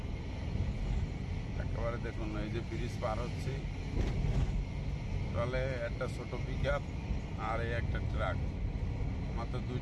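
Steady engine and road rumble inside a moving ambulance's cabin, with voices talking over it at times.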